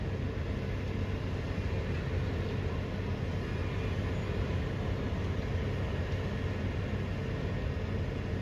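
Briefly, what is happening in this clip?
Asphalt cold milling machine at work, its engine and cutting drum making a loud, steady, even din with a constant hum and a steady mid-pitched tone.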